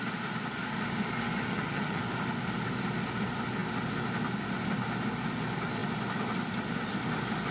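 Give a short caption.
Case IH Axial-Flow combine harvester running steadily while harvesting, its engine and threshing machinery making a loud, unbroken mechanical drone.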